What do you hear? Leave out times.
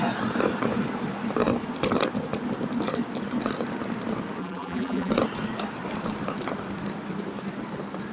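Bicycle rolling fast over tiled paving, clattering and rattling over the joints, with street traffic passing.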